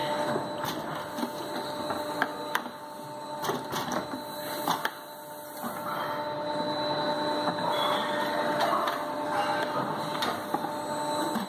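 Plastic injection moulding machine running with a steady hum of several tones. Irregular sharp knocks and clatter come through it as moulded plastic buckets are handled and stacked.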